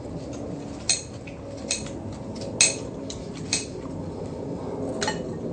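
A knife clinking against a plate about five times, spaced a second or so apart, as pear is cut into pieces on it.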